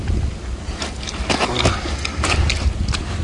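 Scattered soft knocks and rustles of a landing net and unhooking mat as a mirror carp is handled, over a steady low rumble.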